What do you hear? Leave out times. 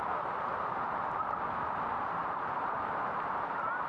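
Heavy tropical downpour falling steadily onto floodwater, a dense, even hiss.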